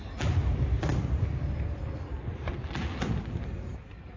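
Aerial fireworks shells bursting overhead: sharp bangs about half a second and a second in, then a close pair around three seconds, over a continuous low rumble of booms.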